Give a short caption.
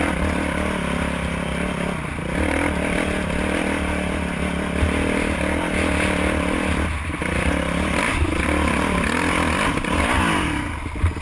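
Dirt bike engine revving hard on a steep off-road climb.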